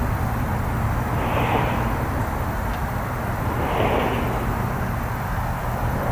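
A person breathing softly: three slow, breathy swells about two and a half seconds apart, over a steady low rumble.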